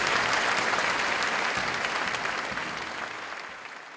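A large theatre audience applauding, a dense wash of many hands clapping that fades steadily away over the last couple of seconds.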